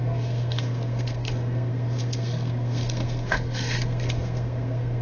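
A trading card being fitted by hand into a clear plastic card holder: faint plastic rustling and ticks, with one sharp click about three and a half seconds in, over a steady low hum.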